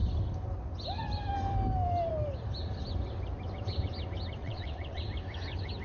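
Wild songbirds chirping in quick repeated series, with one long whistled note gliding down in pitch for about a second and a half, starting about half a second in. A steady low wind rumble on the microphone runs underneath.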